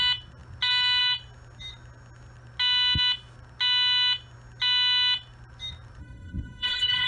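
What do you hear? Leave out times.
A fire alarm panel's sounder beeps a high tone in temporal code-3.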